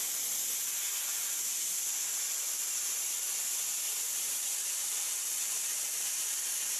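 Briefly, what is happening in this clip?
Hand plasma cutter cutting sheet steel: a loud, steady hiss of the arc and air jet.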